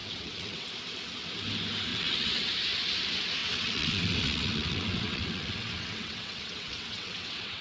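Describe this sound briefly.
Heavy rain pouring steadily onto wet paving.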